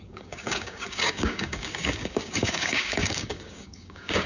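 Foil trading-card booster packs and torn plastic blister packaging being handled: irregular crinkling with sharp crackles for about three seconds.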